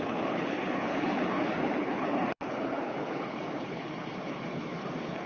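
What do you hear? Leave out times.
Madrid Metro Series 8000 electric train pulling in alongside an underground platform.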